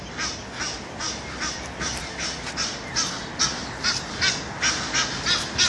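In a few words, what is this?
bird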